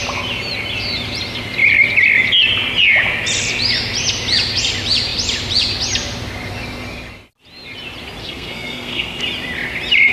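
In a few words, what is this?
birds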